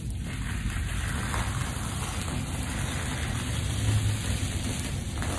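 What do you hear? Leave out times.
Bubble-wrap plastic being peeled away from a layer of dried paint: a continuous crackling, tearing rustle close to the microphone.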